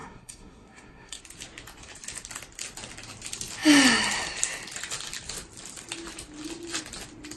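Plastic-foil wrapper of a Topps baseball card pack crinkling and tearing as it is opened by hand, with small clicks of the cards being handled. About halfway through comes a short, loud voice-like sound falling in pitch, most likely from the child.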